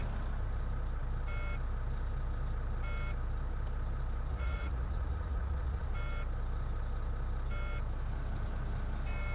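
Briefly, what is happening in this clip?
Volvo D13 diesel idling, heard from inside the cab.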